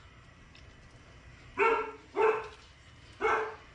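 A dog barking: three short barks, two close together about two seconds in and a third about a second later.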